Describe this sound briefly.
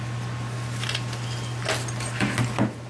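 Smartphone being handled on a table: a cloth lightly rubbing its casing.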